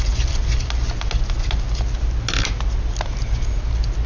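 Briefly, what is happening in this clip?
Small screwdriver working the heatsink screws of a Dell G3 laptop, making scattered light metallic clicks and ticks as the screws are loosened.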